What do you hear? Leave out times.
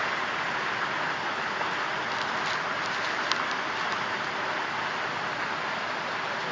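Steady outdoor background noise, an even rushing hiss like wind or distant traffic.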